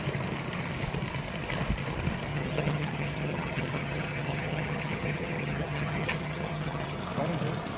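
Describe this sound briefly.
Water running from a PVC pipe outlet and splashing into a concrete reservoir as it fills, a steady rushing over a low hum. Faint voices come and go in the background.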